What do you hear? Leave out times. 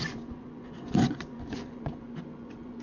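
Small white cardboard box handled with gloved hands.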